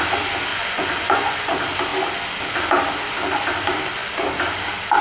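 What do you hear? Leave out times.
Wooden spatula stirring ginger-garlic paste in hot butter in a kadai: a steady sizzle with frequent light knocks and scrapes of the spatula against the pan.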